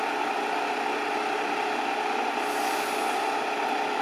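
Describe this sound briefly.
Steady engine idle from emergency equipment at a crash scene.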